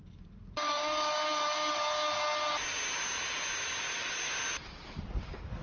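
Electric grinder running steadily against cured fibreglass and epoxy, grinding the mount down; a steady whine over a gritty hiss. It starts suddenly about half a second in, jumps to a higher whine partway through and cuts off abruptly about four and a half seconds in, leaving low wind noise on the microphone.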